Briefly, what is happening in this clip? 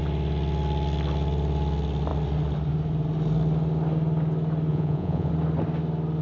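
Volkswagen Vanagon Westfalia van's engine running at low, fairly steady revs as it crawls up a rocky dirt trail, with a few sharp clicks of stones under the tyres.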